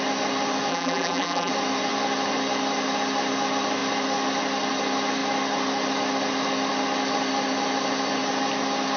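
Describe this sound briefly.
KitchenAid stand mixer running with its wire whisk beating batter in a glass bowl: a steady motor hum that holds the same pitch throughout.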